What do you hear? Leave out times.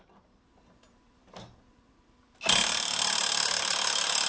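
Milwaukee M18 2763 half-inch cordless impact wrench hammering in three long bursts with short pauses between. It is working to break loose a one-inch bolt torqued to about 680 ft-lbs, and it takes a lot of work to get it off.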